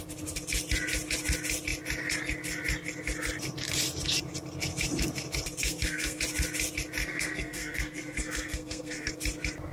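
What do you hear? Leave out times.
Ground spice powder sifted through a hand-shaken sieve over a steel plate.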